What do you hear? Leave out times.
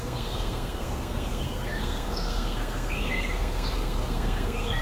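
Birds chirping and calling, many short calls one after another, over a steady low rumble of outdoor noise.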